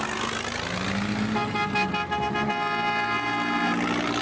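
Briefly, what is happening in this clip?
Off-road buggy engines running and revving as a line of buggies drives off along a dirt road.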